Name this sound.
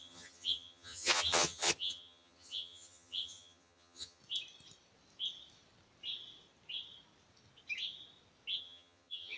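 bird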